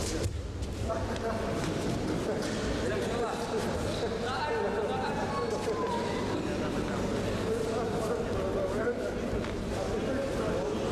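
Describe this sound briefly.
Sports-hall ambience during a judo bout: scattered voices of people in the hall talking and calling out, coming and going, over a steady low hum.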